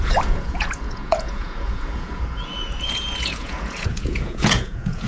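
Water scooped from a steel bowl with a metal cup and poured into flour for dough, dripping and splashing, with a few sharp knocks, the loudest near the end.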